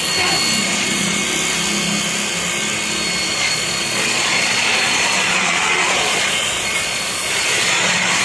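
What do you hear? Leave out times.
Cordless battery sheet-metal shear running with a steady high whine, its cutting head chewing through a thin strip of sheet metal, the cutting noise swelling louder in stretches as it bites.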